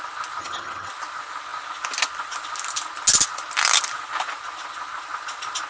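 A paper booklet being opened and its pages leafed through: soft rustles, a sharp paper crack about three seconds in, then a longer rustle of pages just after.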